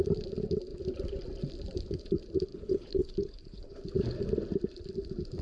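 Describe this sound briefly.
Muffled water sloshing and gurgling heard from underwater, with a continual crackle of small clicks.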